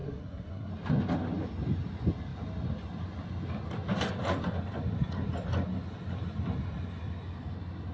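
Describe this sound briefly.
Hitachi hydraulic excavator's diesel engine running steadily under load while it digs into an earth bank.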